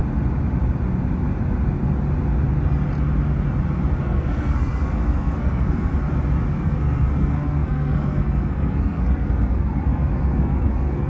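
Steady road noise inside a moving car's cabin: low engine drone and tyre rumble, heard while driving through a road tunnel. The higher hiss eases near the end as the car comes out of the tunnel.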